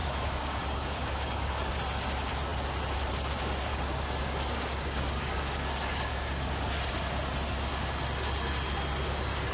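Steady, loud engine and airframe noise inside the cabin of a small aircraft in flight, an unbroken drone with a deep low rumble.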